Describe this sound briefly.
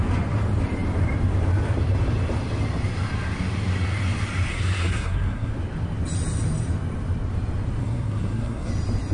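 Freight train rolling past: a steady low rumble of wheels on rail.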